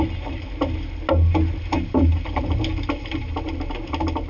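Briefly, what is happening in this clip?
Fishing boat at sea.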